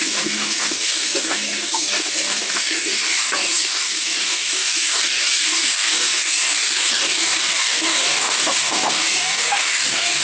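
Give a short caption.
Chickens clucking softly here and there over a steady hiss, with a thin high-pitched tone held throughout.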